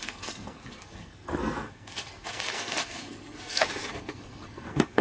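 Tissue paper crinkling and a cardboard shoebox being handled as a sneaker is unwrapped and lifted out, in irregular rustles, with two sharp knocks close together near the end.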